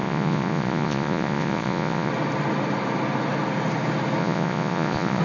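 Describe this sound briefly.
Crane engine running steadily while hoisting a sailboat on slings, its pitch stepping up a few times as it is revved to take the load.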